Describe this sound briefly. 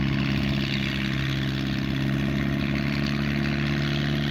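Antique farm tractor engines running under heavy load while pulling a weight-transfer sled.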